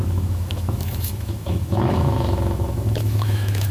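Vinyl LP jackets being handled: cardboard sleeves scraping and sliding as records are lifted from a bin, with soft clicks, over a steady low hum.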